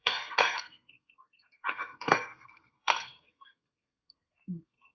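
Steel knife and fork scraping and clinking against a plate while cutting steak: several sharp, ringing strokes in short clusters, the loudest in the first second and around two to three seconds in.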